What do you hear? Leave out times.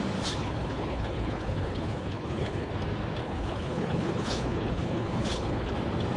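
Inside the cab of an Isuzu Giga FVZ 285PS truck on the move: the diesel engine running steadily with road noise.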